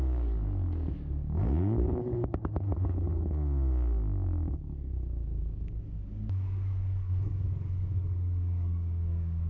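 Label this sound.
car exhaust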